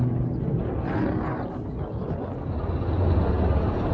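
Street traffic: a low, steady engine rumble, with a city bus's engine growing louder near the end.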